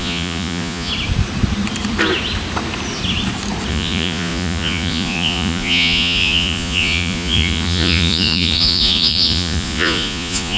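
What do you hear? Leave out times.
Several songbirds singing, many short overlapping chirps and phrases, over a low steady hum.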